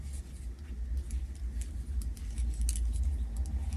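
Metal circular knitting needles clicking lightly and irregularly as stitches are knit, over a steady low hum.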